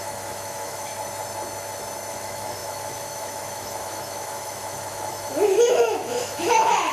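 Electric tilt-head stand mixer running at a steady speed, its motor giving a steady whine as it mixes flour into a butter, sugar and egg-yolk biscuit dough. A young child laughs and babbles near the end.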